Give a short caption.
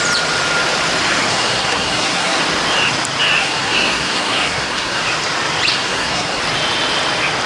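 Steady outdoor background noise, with a few faint short high-pitched calls and a couple of sharp clicks.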